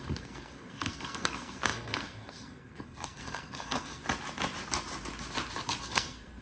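Irregular small clicks, taps and rustles of a package being opened and its contents handled.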